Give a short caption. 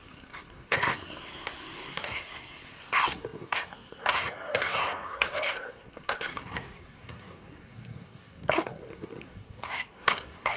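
A metal spoon clinks and scrapes against a metal pan in sharp, irregular knocks as it stirs chicken pieces through a thick sauce.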